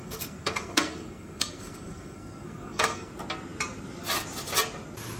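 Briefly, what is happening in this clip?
Kitchen utensils and dishes being handled, with scattered clinks and knocks over a low steady hum.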